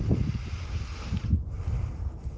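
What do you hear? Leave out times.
Wind buffeting the microphone in low gusts, strongest just after it starts and easing off, with a light rustle of dry leaves.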